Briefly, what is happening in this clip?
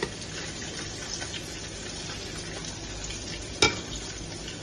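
Steady sizzle of food frying in oil in a pan, with a few sharp knocks.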